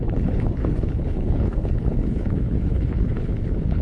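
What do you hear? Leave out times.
Wind buffeting the microphone, a steady low rumble, with faint scattered ticks over it.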